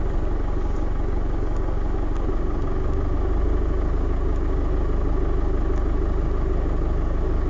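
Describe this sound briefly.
A steady low rumble like an engine idling, unchanging in loudness, with faint light ticks now and then.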